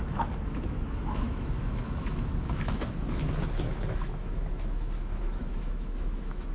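Steady low rumble of a stopped electric tram and the street around it, with scattered footsteps and light clicks as someone walks along the platform and steps aboard.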